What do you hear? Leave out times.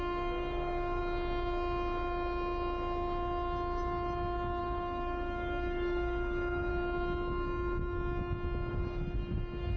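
A warning horn sounding one long, unbroken note at a single pitch. It is the pre-blast warning before a tower-block demolition implosion, heard over steady outdoor background noise.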